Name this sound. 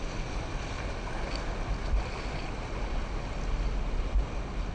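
river water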